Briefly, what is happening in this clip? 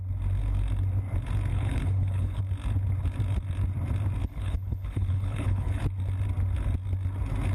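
Loud, steady low rumble of wind buffeting and ride vibration picked up by a bicycle's seat-post-mounted GoPro Hero 2 while riding, with a few short knocks as the wheels cross bumps and joints in the path.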